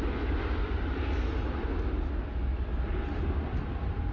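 Jet2 Boeing 757's jet engines at takeoff power during the takeoff roll: a loud, steady roar over a deep rumble, with a faint steady whine coming in about three seconds in.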